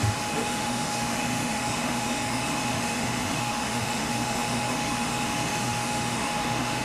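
Ender 3 Pro 3D printer's small cooling fans whirring steadily, with a thin steady whine over the hum.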